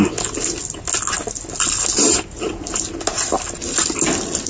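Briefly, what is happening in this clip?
Close-up chewing and lip-smacking of a person eating soft mashed food by hand.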